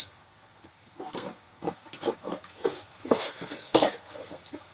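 Fingers picking and scratching at packing tape on a toy box: a string of short, irregular scratches and rubs as the tape is worked loose.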